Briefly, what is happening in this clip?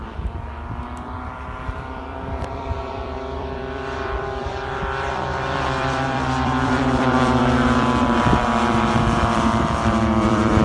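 Lockheed P-38 Lightning flying past, the steady multi-toned note of its twin Allison V-12 engines growing louder as it approaches.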